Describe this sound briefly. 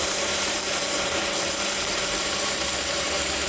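Handheld laser welder running a bead along stainless steel with the beam wobbling at 100 Hz.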